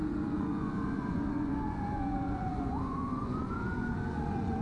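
A siren wailing, its pitch sliding slowly down and then back up, over a steady low rumble of motorcycle engines on the road.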